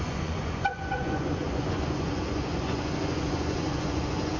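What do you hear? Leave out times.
Electric locomotive running slowly through a rail yard.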